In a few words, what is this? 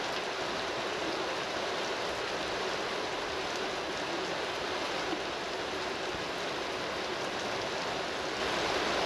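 rain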